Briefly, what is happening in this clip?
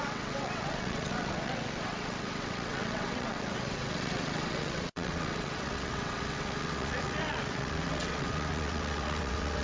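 A small engine running steadily with a low hum under people talking.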